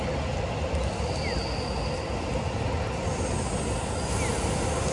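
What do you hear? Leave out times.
Steady city street traffic noise, mostly a low rumble with a constant hiss over it.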